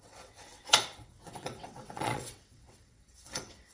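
Clicks and scrapes from a metal chop saw's base as its angle-lock lever is handled and the clamping fence is swivelled, with one sharp click about a second in followed by softer rubbing and knocks.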